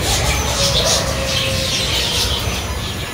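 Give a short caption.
Small birds chirping and calling: many short high chirps scattered through.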